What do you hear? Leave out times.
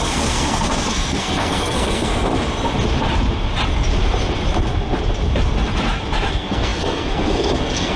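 DB Regio Talent 2 electric multiple units running through the station, their wheels clicking and clattering over the points and rail joints.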